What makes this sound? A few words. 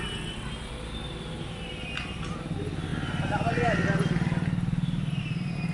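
motorcycle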